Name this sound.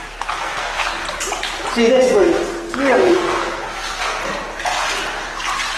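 water splashing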